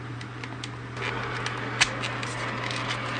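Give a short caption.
Plastic case of a Panasonic VEQ-0935 VCR remote being pried apart with a thin plastic card: the card scrapes along the seam and the snap latches click loose one after another, as sharp irregular clicks.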